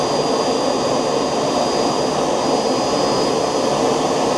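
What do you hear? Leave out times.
Homemade 3D-printed model gas turbine (jet engine) running steadily at constant speed: an even roar with a thin, steady high whine above it.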